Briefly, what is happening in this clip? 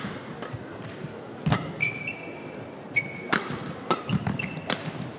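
Badminton rally: a dozen or so sharp racket strikes on the shuttlecock, with short shoe squeaks on the court between them. Just after the last hit the crowd in the hall starts applauding the point.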